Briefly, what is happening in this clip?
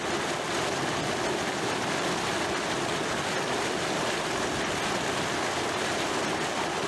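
River water pouring over a fishway step at a weir and churning into white water below: a steady, unbroken rushing.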